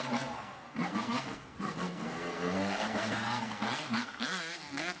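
Suzuki two-stroke dirt bike accelerating away, its engine pitch rising and falling repeatedly as the revs climb and drop. It fades somewhat near the end as it moves off.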